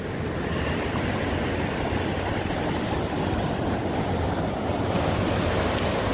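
Madawaska River rapids rushing steadily, a continuous hiss of white water that turns brighter about five seconds in.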